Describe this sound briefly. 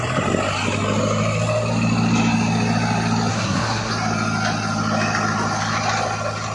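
ACE 350 DI tractor's diesel engine running under load, working the hydraulic tipper ram that raises the trailer bed to dump soil.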